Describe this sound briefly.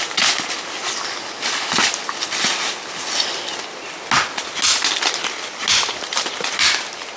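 A blade chopping into wood as tree branches are cut.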